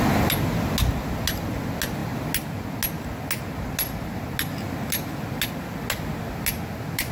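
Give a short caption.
Hammer striking a steel chisel held against a quartz vein, chipping at the rock around a feldspar crystal.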